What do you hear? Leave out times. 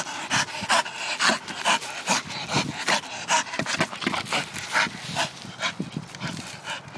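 Staffordshire bull terrier panting while it scuffles and noses about in dry leaf litter, a quick irregular run of rustles and crackles.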